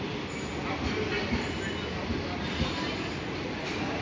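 Indian Railways passenger coaches rolling past along the platform: a steady, even rumble of steel wheels on the rails.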